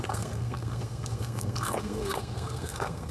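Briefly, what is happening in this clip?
Crispy fried chicken wings being bitten and chewed, with several sharp crunches of the fried coating.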